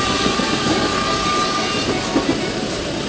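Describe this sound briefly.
Passenger train running along the line, heard from inside the carriage: a steady wheel-on-rail running noise with a few sharp clicks and knocks from the wheels.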